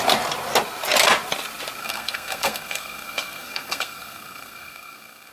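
Mechanical clicks and short whirs from a Sony SLV-R1000 Super VHS VCR as it is switched off, with one sharp click about two and a half seconds in and a few lighter ticks after it. The sound fades out near the end.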